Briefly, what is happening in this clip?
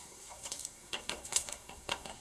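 Cubed potatoes being slid off a plastic cutting board into a pot of boiling broth: a quick patter of small knocks and plops.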